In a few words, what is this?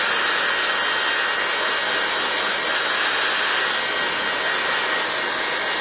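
hair dryer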